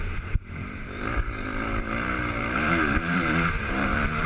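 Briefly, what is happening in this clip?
Motocross bike engine revving up and down as the rider races the dirt track, heard from a helmet-mounted camera over steady wind noise. The sound cuts out sharply for a moment several times.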